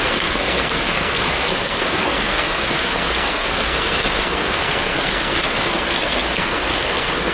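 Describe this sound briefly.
Steady rain-like hiss with scattered faint ticks.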